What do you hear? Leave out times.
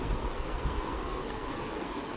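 Steady rush of creek water running over a shallow riffle.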